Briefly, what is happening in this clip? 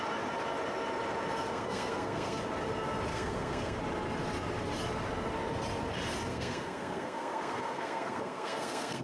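Class 66 diesel-electric locomotive passing with its two-stroke diesel engine running, joined by steady, high-pitched wheel squeal from the rails.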